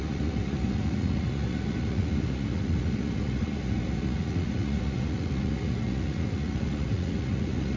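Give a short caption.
Cabin noise of a Boeing 777-300ER climbing after takeoff, heard from a window seat beside the wing: a steady low rumble from its GE90-115B turbofans and the rushing air, with faint steady whines above it.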